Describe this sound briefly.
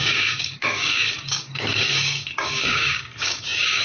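Wooden spatula stirring chopped nuts in a metal kadhai.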